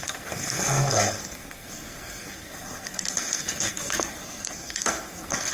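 Handling noise from hands working at a helmet and its plastic and cable fittings: a rustle in the first second, then scattered light clicks and plastic crinkling from about three seconds in.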